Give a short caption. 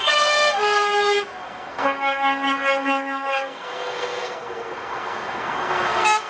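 Lorries passing at speed on a main road, their tyres and engines making a rush that swells and fades with each vehicle. Lorry horns sound in several blasts, some long and some as quick repeated toots, the way drivers greet roadside spotters.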